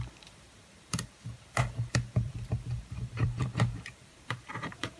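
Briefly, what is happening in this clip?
Irregular small clicks and taps of fingers prying up and handling the circuit board and metal chassis of a cassette Walkman.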